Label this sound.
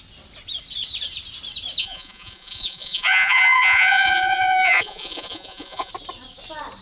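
chicken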